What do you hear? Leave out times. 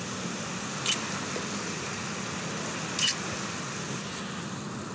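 Steady rush of ocean waves breaking.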